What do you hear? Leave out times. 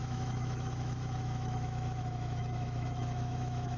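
2012 Polaris Sportsman 500 HO ATV's single-cylinder engine running steadily while plowing snow, with a constant low hum and a steady whine over it that wavers slightly.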